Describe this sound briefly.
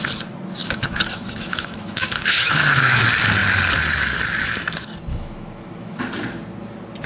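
Plastic toy monster trucks being handled, clicking and clattering against each other.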